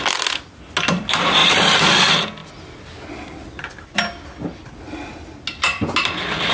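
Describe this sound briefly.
Scattered metallic clinks and clicks of bolts, nuts and washers being handled and fitted by hand against a steel tractor grill-guard mount.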